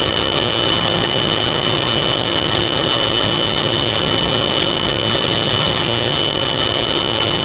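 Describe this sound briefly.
Harrison lathe running with a steady high whine while a hole is tapped in the chucked part.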